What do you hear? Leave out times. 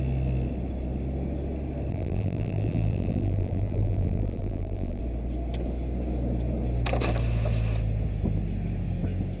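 Honda Civic Type R's four-cylinder engine running at low revs, heard from inside the cabin.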